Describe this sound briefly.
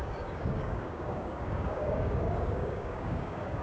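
Distant low rumble from the Starship SN4 prototype on its test stand during an engine test, a steady roar-like noise heard from afar with no sharp blast.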